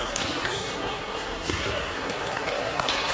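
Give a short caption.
Table tennis ball clicking off bats and table in quick runs of strikes, over the steady din of a busy sports hall full of voices and balls from other tables.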